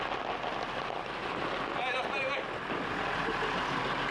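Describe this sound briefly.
A forklift's engine running with a steady low drone under a continuous rushing noise, with indistinct voices.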